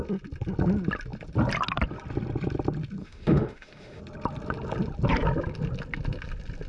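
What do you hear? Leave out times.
Sea water gurgling and sloshing around the camera in uneven surges, with scattered short knocks.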